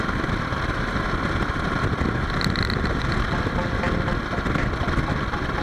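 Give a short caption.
Suzuki XF650 Freewind's single-cylinder engine running at a steady road cruise, with wind rushing over a chest-mounted camera's built-in microphone.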